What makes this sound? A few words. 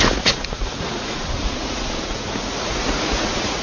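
wind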